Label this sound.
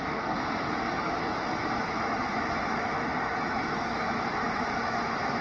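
jet engine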